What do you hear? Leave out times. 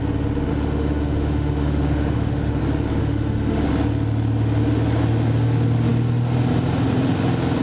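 Van's RV light aircraft's piston engine and propeller droning steadily in the cockpit, its pitch shifting slightly up and down a few times as the plane flies aerobatic manoeuvres.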